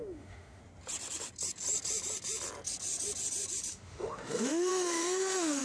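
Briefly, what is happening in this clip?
Twin 70 mm electric ducted fans of a Freewing Su-35 RC jet whining as they are throttled up. After a noisy rush.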